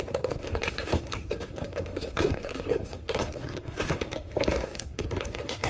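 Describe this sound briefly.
Action-figure packaging being opened by hand: the cardboard box and clear plastic blister tray crinkle and click as they are pulled apart and handled.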